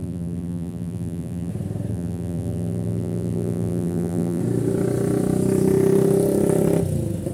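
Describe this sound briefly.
Motorcycle engine running as it is ridden, heard from the rider's seat.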